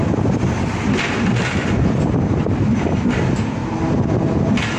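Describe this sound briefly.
Hong Kong double-decker tram heard from inside on the upper deck as it runs along the street: a steady low rumble of wheels on rail, with frequent irregular rattles and clatters from the car body.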